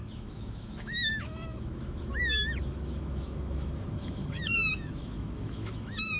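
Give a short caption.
A small kitten meowing over and over.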